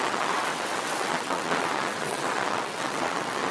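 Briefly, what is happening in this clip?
Ocean surf breaking and washing on the shore, mixed with wind blowing across the microphone: a steady, fairly loud rushing noise.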